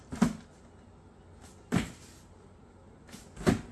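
Large cardboard helmet box handled and turned in the hands, giving three dull thumps, roughly one every one and a half seconds.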